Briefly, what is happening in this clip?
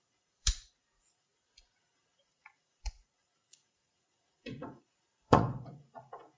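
A wooden cupboard door being handled and its knob worked.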